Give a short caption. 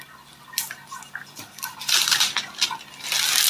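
Plastic packaging of a diamond-painting kit being handled: a sharp click, scattered ticks.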